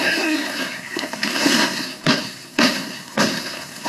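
Three sharp chops of a blade into palm-frond stalks, about half a second apart, in the second half. Before them comes a brief cry that falls in pitch.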